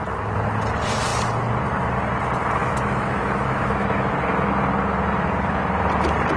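Steady road traffic: tyre and engine noise from passing cars, with a momentary dropout in the sound near the end.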